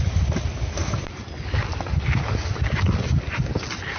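Footsteps crunching and thudding unevenly on dry grass and leaf litter, with one sharp click about a second in.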